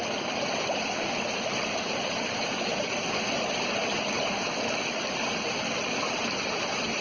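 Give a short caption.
Running water from a stream, a faint, even, unbroken rush.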